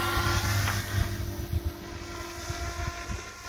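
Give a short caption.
Electric SAB Goblin 380 radio-controlled helicopter flying: a steady rotor hum under a high motor whine.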